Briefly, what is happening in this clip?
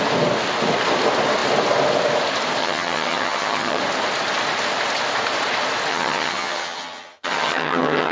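Thunderstorm: rain falling steadily, with thunder.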